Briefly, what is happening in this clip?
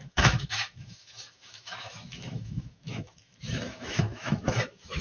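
Plastic bubble wrap crinkling and rustling as a wrapped headset is handled and lifted out of a cardboard box.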